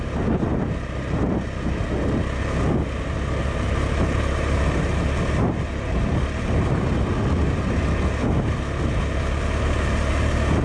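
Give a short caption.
KTM 390 Adventure's single-cylinder engine running on the move, with wind noise on the microphone.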